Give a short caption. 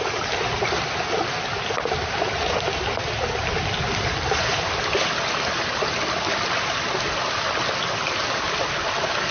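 Small twig campfire crackling, with about a dozen irregular sharp snaps over a steady rushing hiss.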